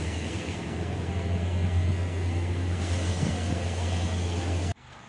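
Vehicle engine running with wind rushing over the microphone: a steady low hum under a loud hiss. It cuts off suddenly near the end, leaving a much quieter hum.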